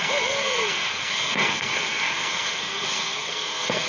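Fat Cat ground fountain firework spraying sparks with a low hiss, broken by three sharp cracks about a second and a half to two seconds apart. A faint, short whistle rises and falls just after the first crack.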